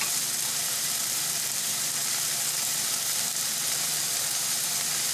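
A steady low hum under an even hiss, with no separate clicks or events.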